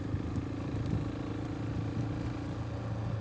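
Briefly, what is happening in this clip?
Yamaha Lander motorcycle's single-cylinder engine running steadily while riding along a dirt road, with wind and road noise.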